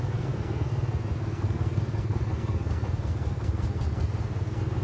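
Diesel engine running steadily with a fast, even chugging beat.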